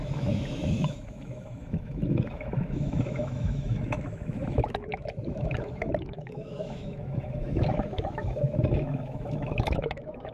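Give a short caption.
Scuba divers breathing through regulators, heard underwater: repeated rushing, gurgling bursts of exhaled bubbles over a steady hum.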